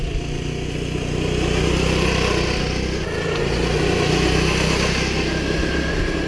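Small gas engine of a motorized go-kart wagon running steadily under throttle, with a dense rushing noise over it.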